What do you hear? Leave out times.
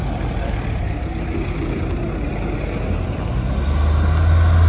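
Off-road 4x4's engine working under load while crawling over rough ground.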